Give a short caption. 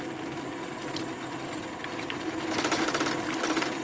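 Electric bike being ridden: the steady whir of its motor and drivetrain, with a few sharp clicks or rattles.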